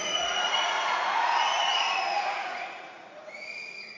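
A crowd cheering with many shrill whistles, the noise fading away over the second half.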